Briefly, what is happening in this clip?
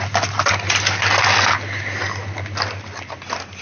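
Plastic toy trucks and toys being handled: scattered plastic clatters and rustling, over a faint steady low hum.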